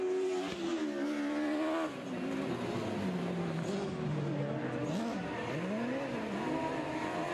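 Several autocross race cars running together on a dirt track, their engines revving up and down through the gears with overlapping, shifting engine notes.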